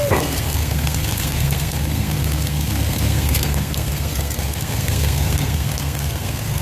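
Rain falling: a steady hiss with scattered sharp ticks of drops, over a low steady rumble.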